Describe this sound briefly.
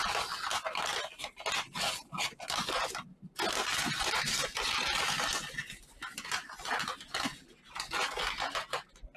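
A large sheet of origami paper rustling and crinkling as hands fold, shape and press creases into it. The sound comes in irregular bursts with short pauses between them.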